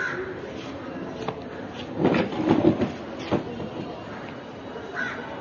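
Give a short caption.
Crows cawing.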